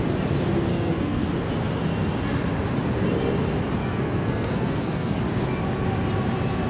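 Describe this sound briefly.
Steady outdoor background noise, a constant low rumble with hiss above it, with no distinct events.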